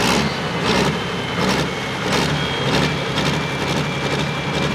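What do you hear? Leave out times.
Super Pro Farm pulling tractor's engine running on the line.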